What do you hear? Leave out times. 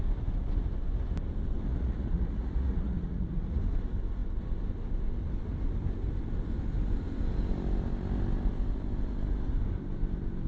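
Strong wind buffeting the microphone of a motorcycle rider at speed: a steady low rumble, with the motorcycle's running and road noise under it.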